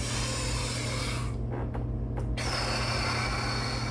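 A woman's deep breaths through the mouth, paced to slow arm sweeps: one long breath, a pause of about a second, then a second long breath.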